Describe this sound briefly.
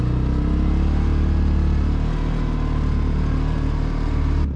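CFMoto CForce 450L ATV's single-cylinder engine running under way.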